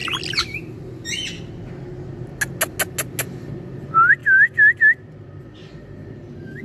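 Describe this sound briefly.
Indian ringneck parakeet (rose-ringed parakeet) making short squawks and chirps at intervals, with fast runs of clicking in between.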